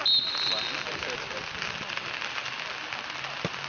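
Referee's whistle, one short blast, signalling a penalty kick to be taken; about three seconds later a single sharp thud of a boot striking the soccer ball.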